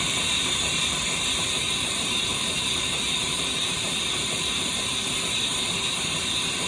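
Haas VR-11B CNC vertical machining center powered up and running, giving a steady hiss with a faint hum underneath.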